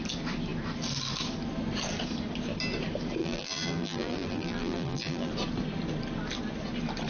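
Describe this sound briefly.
Crisp, irregular crunches of raw celery being bitten and chewed close to the microphone, with a begging dog whining and yipping in between.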